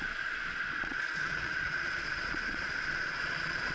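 Drift trike rolling fast downhill on asphalt: a steady roar from its wheels on the road, with a constant high whine and wind on the microphone.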